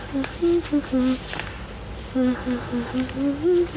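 A woman humming a short tune to herself in two phrases of short notes, with a pause of about a second between them.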